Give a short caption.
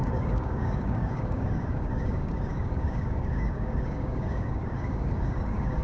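Coast Guard helicopter running overhead: a steady rumble with a faint steady whine.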